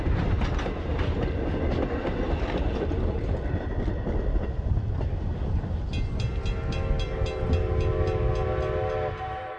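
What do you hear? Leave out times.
Passenger coaches rolling past close by: wheels clicking over rail joints over a steady rumble.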